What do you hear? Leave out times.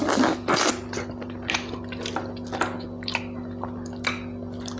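Someone eating by hand: chewing and crunching mouthfuls of rice and fried vegetables, with scattered short clicks and smacks from fingers on a steel plate, over a steady low hum.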